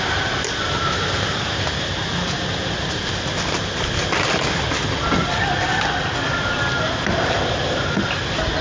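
Outdoor ambience: a steady high insect hum with occasional faint bird chirps, broken by a few short sharp clicks, the loudest about seven seconds in.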